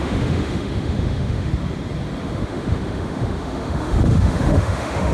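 Ocean surf breaking on a beach, with wind buffeting the microphone. There is a louder low gust of wind rumble about four seconds in.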